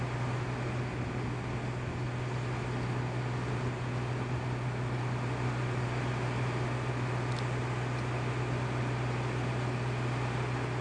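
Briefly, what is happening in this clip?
An engine running steadily at constant speed, a loud even drone with a strong low hum.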